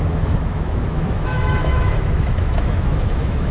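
Street traffic noise with a steady low rumble. About one and a half seconds in comes a short horn toot, lasting about half a second.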